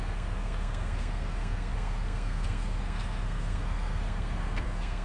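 Steady low hum with hiss, unchanging throughout; no speech.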